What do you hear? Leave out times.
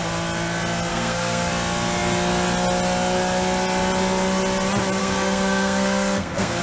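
Onboard sound of a Porsche race car's Fearnsport-built flat-six.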